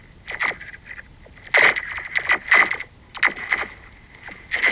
Fobney Island Nature Reserve Reading UK - Cracking Lake Ice
I put a couple of Hydrophones just below the surface of the frozen lake, the ice was roughly 4cm thick and cracked under my weight producing the sounds as I walked on it. Olympus LS10
South East, England, United Kingdom, 13 February 2021, ~09:00